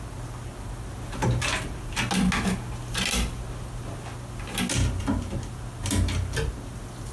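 A crow hopping and gripping along a wooden perch: five sharp knocks, irregularly about a second apart, some trailing into a short rattle.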